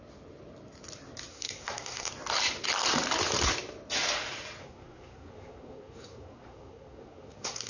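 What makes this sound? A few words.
foil wrapper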